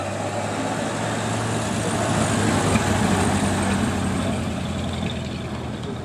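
Antique Ford Model A pickup driving slowly past, its four-cylinder engine running steadily. It is loudest as it passes about two and a half seconds in, then eases off as it pulls away.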